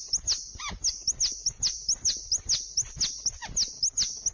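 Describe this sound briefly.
Recorded plantain squirrel (coconut squirrel) calls played as a hunting lure.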